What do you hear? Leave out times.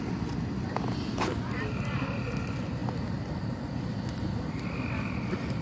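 Wood bonfire burning with a low steady hiss and a few scattered crackling pops from the logs.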